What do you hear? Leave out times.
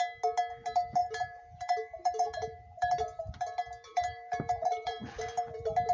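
Metal neck bells on camels clanking over and over, each strike ringing at one of two steady pitches.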